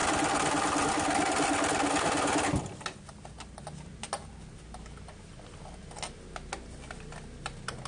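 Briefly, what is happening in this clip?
Electric sewing machine stitching a seam.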